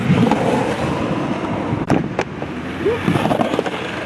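Skateboard wheels rolling on concrete, broken by several sharp clacks of the board, two of them close together about two seconds in.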